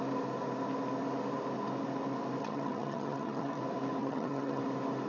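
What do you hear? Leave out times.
Steady drone of a Beechcraft King Air B200's twin Pratt & Whitney PT6A turboprop engines and propellers, heard inside the cockpit in flight. Several steady tones sit over an even rushing noise, and the lowest tone throbs quickly.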